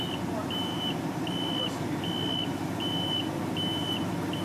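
A gas-powered forklift's reversing alarm beeps steadily on one high note, about four beeps every three seconds, over the low hum of its running engine.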